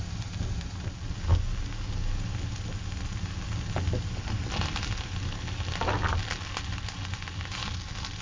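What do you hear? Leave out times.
Sliced eggplant, green beans, mushrooms and garlic sizzling steadily as they fry in a cast-iron skillet, with scattered clicks and scrapes as they are stirred.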